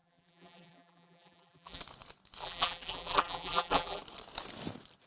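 Foil wrapper of a Topps Chrome trading-card pack being torn open and crinkled by hand: a crackling tear that starts about two seconds in and lasts about three seconds.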